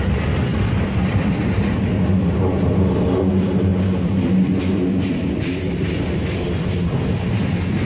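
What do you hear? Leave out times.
CSX freight train's boxcars and hoppers rolling past close by: a steady heavy rumble of steel wheels on the rails, with faint clicks from the wheels.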